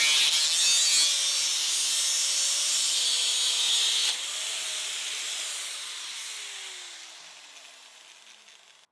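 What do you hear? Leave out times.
Corded angle grinder's cut-off disc grinding into the Barronium composite armour of a motorcycle D-lock shackle, its motor whine dipping in pitch as it is pressed into the cut.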